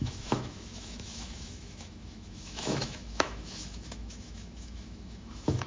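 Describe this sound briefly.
A deck of large metaphorical associative cards being shuffled by hand: faint rustling and clicking of cards in several short bursts.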